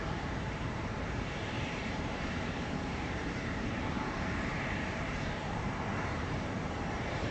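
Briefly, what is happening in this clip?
Airbus A220-300's Pratt & Whitney geared turbofan engines running at taxi power: a steady jet rush with a faint whine.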